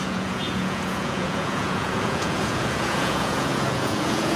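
Steady road traffic noise, a continuous wash of passing vehicles that grows a little louder toward the end.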